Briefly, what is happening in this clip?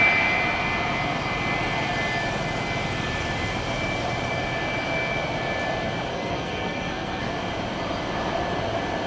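McDonnell Douglas MD-83's rear-mounted Pratt & Whitney JT8D turbofans whining steadily at taxi power as the airliner turns onto the runway. The whine's pitch drifts slowly lower.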